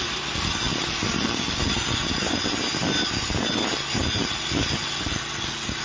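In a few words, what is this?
angle grinder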